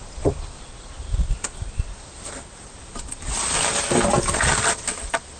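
Two sharp wooden knocks, then a burst of scraping and rustling lasting a second or two, with small clicks: a thin wooden pole being shifted and handled against logs and the litter of bark chips and dry leaves on the floor.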